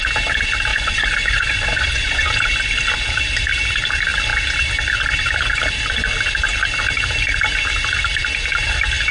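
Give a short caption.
Steady trickling and splashing of running water in a fish-rearing tank, with a low rumble underneath.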